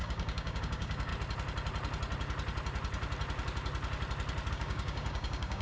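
A small boat's engine running steadily under way, with a fast, even chugging beat.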